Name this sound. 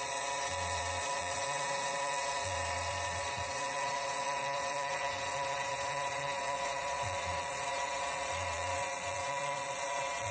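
TIG welder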